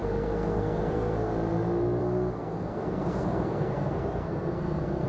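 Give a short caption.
YCF 88 cc mini moto's small single-cylinder four-stroke engine running under throttle.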